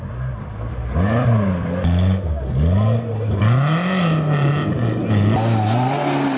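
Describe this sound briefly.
Mahindra 4x4 jeep engines revving hard under load as they climb steep muddy slopes, the pitch swinging up and down again and again across several short cut clips.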